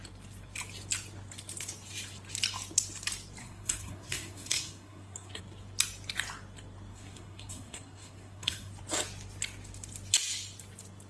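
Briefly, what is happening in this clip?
Raw soy-marinated shrimp being peeled by hands in plastic gloves.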